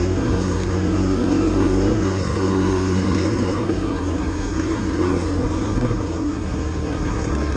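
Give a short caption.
KTM 450 XC-F dirt bike's single-cylinder four-stroke engine running under way across sand.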